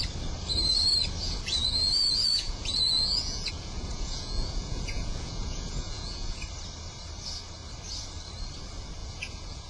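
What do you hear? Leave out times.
Bald eagles calling.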